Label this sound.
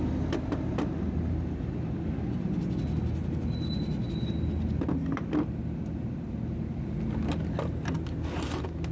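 workbench handling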